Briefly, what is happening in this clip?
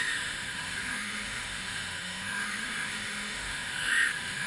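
Arctic Cat 700 snowmobile's two-stroke twin engine under load in deep powder, its pitch rising and falling constantly as the throttle is worked, over a steady rush of wind and snow.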